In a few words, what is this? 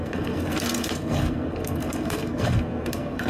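slime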